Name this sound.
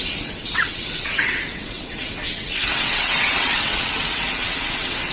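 ambient hiss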